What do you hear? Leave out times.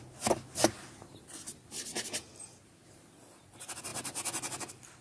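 Bristle paintbrush scrubbing oil paint onto a painting board.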